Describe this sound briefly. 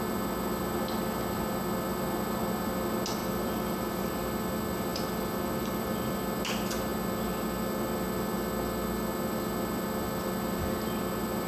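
Steady electrical mains hum made up of several fixed tones, with a few faint, sharp clicks scattered through.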